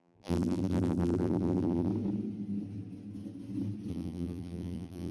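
Cammed single-cab pickup's engine running. It comes in suddenly about half a second in, is loudest for the first second and a half, then settles lower into a steady idle.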